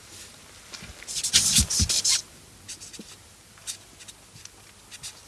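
Felt-tip marker scratching and squeaking in short strokes on a painted metal bomb casing, thickest about a second and a half to two seconds in, with a few dull bumps among them.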